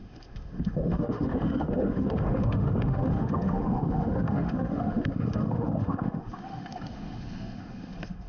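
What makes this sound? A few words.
scuba bubbles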